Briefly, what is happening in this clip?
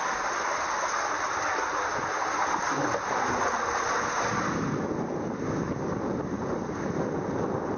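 Rushing water and a body sliding fast through an enclosed plastic tube water slide, heard from a camera riding along.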